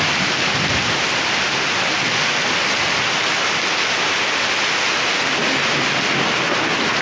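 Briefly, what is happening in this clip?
Steady heavy rain hissing.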